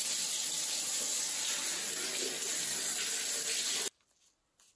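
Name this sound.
pressure washer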